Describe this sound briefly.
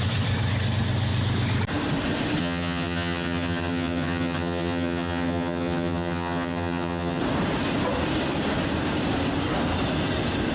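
Intermodal freight train cars rolling past close by: a steady, loud rumble and clatter of wheels over the rails.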